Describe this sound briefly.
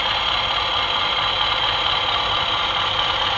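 Model Class 20 diesel locomotive with a sound decoder and no stay-alive capacitor.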